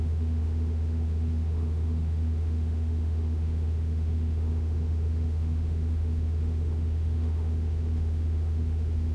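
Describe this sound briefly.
2021 Toyota RAV4 Prime's heat pump humming steadily in EV mode, heard from inside the cabin. It is pretty loud, but it is not making the abnormal noise the owner was trying to reproduce, so it is running like normal.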